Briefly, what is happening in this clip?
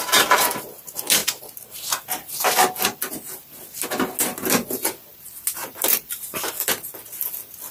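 Irregular crinkling and tearing as a paper decal stencil and strips of blue painter's tape are peeled off a painted aluminium jon boat hull.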